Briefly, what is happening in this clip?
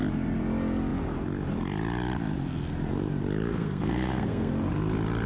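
Off-road vehicle engine running hard on a trail, its pitch rising and falling again and again with the throttle, with scattered knocks and scrapes.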